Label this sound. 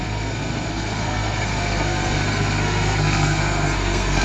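tractor engine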